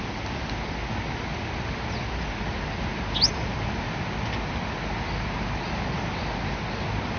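A Japanese wagtail gives one short, sharp call that sweeps steeply up in pitch about three and a half seconds in, with a couple of much fainter calls around it, over the steady rush of a shallow river.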